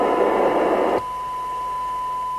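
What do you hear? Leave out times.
Steady 1 kHz test tone from a signal generator, received by a PNI HP55 CB radio and heard from its audio output over receiver hiss.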